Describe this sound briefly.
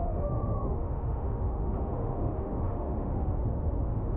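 Loud, steady rush of whitewater rapids around an inflatable raft, with a heavy low rumble from water and spray buffeting the raft-mounted camera.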